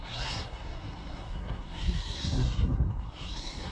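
Tamiya M05 RC car's brushed electric motor and gears whining in three short throttle bursts, each rising and falling in pitch, with a low rumble under the middle one. The driver suspects something in the drivetrain is slipping.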